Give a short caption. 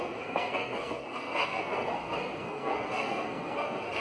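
Indian Railways passenger train running slowly along a station platform, heard from inside the coach: a steady rumble with faint irregular clicks from the wheels on the rails.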